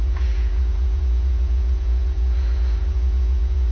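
Steady low electrical hum with a few fainter steady tones above it.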